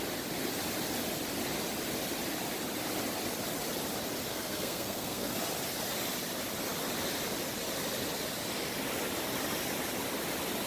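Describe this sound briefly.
Steady rush of high-volume water released from the dam at Benbrook Lake, churning as whitewater in the concrete outlet channel. The lake is 15 ft above normal, so this is a flood release.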